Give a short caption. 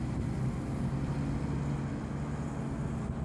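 Water tanker truck's engine running as the truck drives off along a dirt track, easing slightly as it pulls away.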